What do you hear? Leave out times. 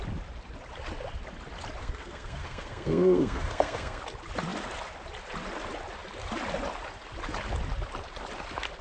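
Small choppy waves lapping and splashing against a rocky shoreline, with wind rumbling on the microphone.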